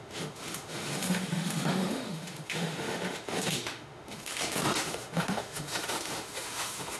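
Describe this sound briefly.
A cardboard box being opened.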